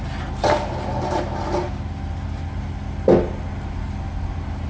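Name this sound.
bandsaw blade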